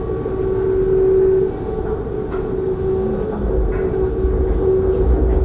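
Elevated metro train running, heard from inside the passenger carriage: a steady whine holding one pitch over the low rumble of the running train. The rumble grows louder about three and a half seconds in.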